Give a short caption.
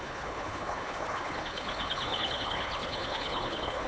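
Steady rushing noise.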